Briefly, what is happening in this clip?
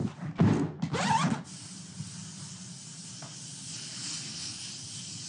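Yellow rubber gloves pulled on with a few snaps and a sharp thump.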